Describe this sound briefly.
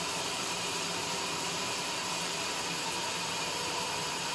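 Large vertical band sawmill running steadily, its blade sawing through jackfruit wood with a constant hissing whine.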